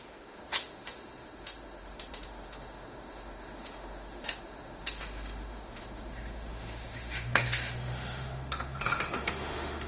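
Scattered light clicks and taps of small hand tools being handled against a circuit board on a workbench, with a short cluster of clicks in the second half. A low hum comes up partway through.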